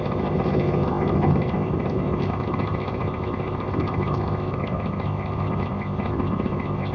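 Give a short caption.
Heavy truck's diesel engine running steadily, heard from inside the cab as it follows behind a bus.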